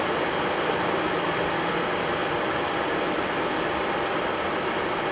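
Steady, even hiss of the Boeing 737-800 flight deck during a slow taxi: air-conditioning airflow over the engines running at idle.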